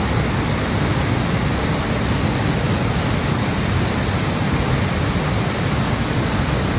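Steady rush of water from a tall waterfall pouring and splashing down a rock face.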